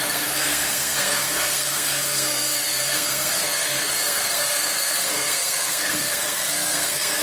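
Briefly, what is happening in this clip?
Cordless drill running at high speed, boring into a 3/4-inch marine plywood cabinet door.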